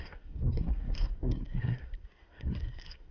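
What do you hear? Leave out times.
Wind buffeting the microphone in uneven gusts, with scattered sharp clinks of metal climbing gear (carabiners, belay device and anchor chain) as rope is handled at the anchor.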